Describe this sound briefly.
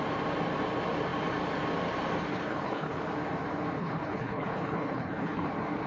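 Large engine lathe running, its geared headstock spinning a big steel faceplate: a steady mechanical hum with several steady tones.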